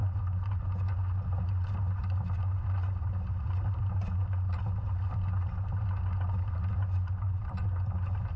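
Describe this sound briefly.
Underwater noise around a scallop survey dredge being towed over the seabed: a loud, steady low hum with scattered clicks and ticks throughout.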